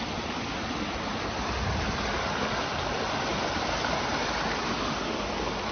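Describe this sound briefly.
Small stream rushing and splashing over rocks in little cascades, a steady rush of water.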